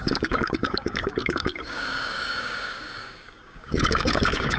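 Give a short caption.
A scuba diver breathing through a regulator, heard from the diver's own position, about five breaths. Each inhale is a short hiss with a whistling tone from the regulator, and each exhale is a longer, louder gurgling burst of bubbles.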